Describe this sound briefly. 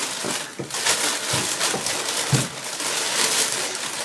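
Fabric and a diaper rustling as a toddler clambers about on a wardrobe shelf among clothes, with several knocks against the cupboard.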